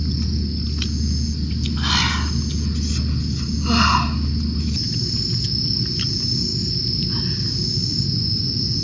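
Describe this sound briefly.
Steady, high-pitched chirring of crickets, with scattered short eating sounds over it: utensils clicking against a metal pot and cup.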